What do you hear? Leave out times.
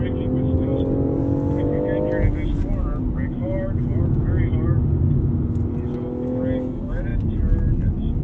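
The 2019 BMW X4 M40i's turbocharged 3.0-litre inline-six, heard from the driver's seat, pulling hard through the gears.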